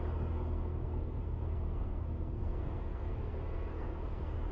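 Motorbike engine running steadily as it is ridden along at an even speed, together with road and rushing-air noise.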